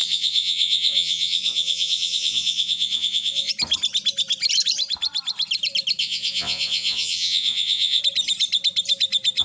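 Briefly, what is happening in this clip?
Lovebird giving a long, unbroken 'ngekek' trill.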